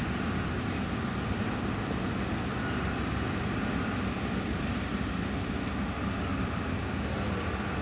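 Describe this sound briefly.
Diesel engines of heavy construction machinery running steadily.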